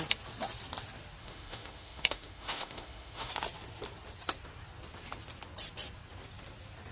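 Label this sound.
clicks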